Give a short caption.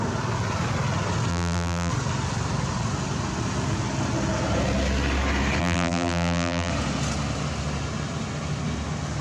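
Motor vehicle traffic with a steady engine hum.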